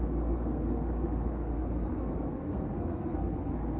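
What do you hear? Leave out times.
Steady cabin noise inside a Boeing 737-900 in flight: the drone of its CFM56-7B engines mixed with the rush of air along the fuselage, even and unchanging, heaviest in the low range.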